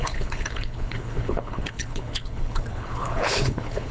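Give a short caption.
Close-miked chewing and wet mouth sounds from eating soft raw salmon sashimi rolls, with many small irregular clicks. A steady low hum runs underneath.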